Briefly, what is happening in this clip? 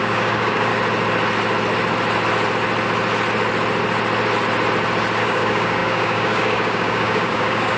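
A large boat's engine running steadily under way, a low droning hum, with the rush of water and wake over it.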